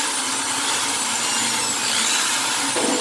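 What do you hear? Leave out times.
Handheld electric drill running with its bit against the sheet-metal case of an arc welder.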